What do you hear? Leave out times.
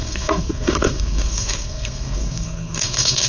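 Smartphone packaging being handled and a clear plastic protective sleeve crinkling and tearing as it is pulled off the phone, in several short spells of rustling.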